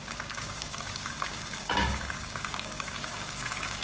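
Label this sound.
frying fish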